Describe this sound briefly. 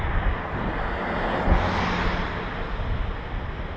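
Wind buffeting the microphone of a camera on a moving bicycle, a steady rushing noise.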